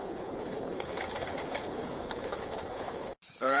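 Die-cast Hot Wheels cars rolling down a plastic race track: a steady rolling rumble with faint clicks, which cuts off suddenly about three seconds in.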